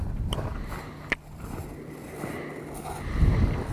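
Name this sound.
wind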